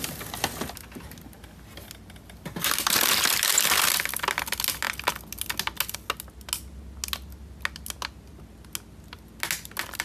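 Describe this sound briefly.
Plastic packaging of frozen gyoza crinkling in several separate bursts as the bags are handled.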